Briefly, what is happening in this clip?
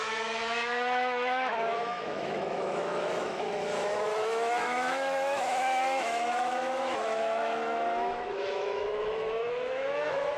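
Ferrari Formula 1 car's 1.6-litre turbocharged hybrid V6 running at high revs under acceleration. The pitch climbs through each gear and drops sharply at quick upshifts, several times over.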